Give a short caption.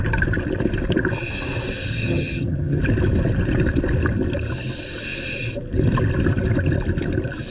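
Scuba diver breathing through a regulator underwater.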